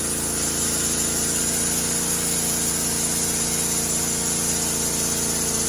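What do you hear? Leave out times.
Portable bandsaw sawmill's engine running steadily while the band blade cuts along a wooden timber.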